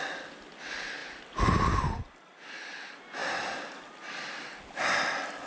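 A man breathing hard and panting, winded from heavy exertion, about one loud breath every second and a half. One breath about one and a half seconds in is louder and deeper than the rest.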